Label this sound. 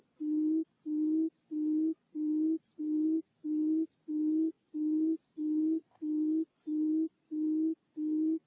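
buttonquail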